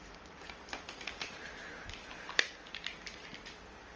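Small plastic clicks and knocks as a foam micro dart is pushed onto a Nerf Ramrod's barrel and the blaster is handled, with one sharper click about two and a half seconds in.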